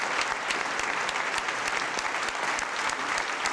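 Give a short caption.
Large audience applauding: many hands clapping in a dense, steady wash of sound.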